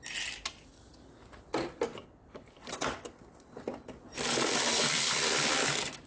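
Cordless power driver running steadily for about two seconds near the end, tightening a hose clamp on a coolant hose. Before it come a few sharp clicks and knocks of the clamp and parts being handled.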